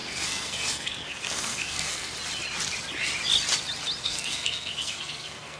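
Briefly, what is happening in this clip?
Many small songbirds chirping and singing at once in a forest, over a steady low hiss.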